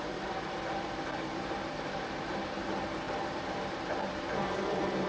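Bridgeport milling machine driving a 7/8-inch twist drill through 1-inch mild steel plate, a steady machining sound as the drill opens out a 9/16-inch pilot hole, growing a little louder near the end.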